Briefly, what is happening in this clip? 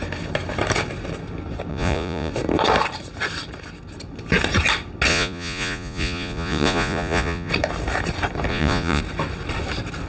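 A cardboard box being handled and opened by hand.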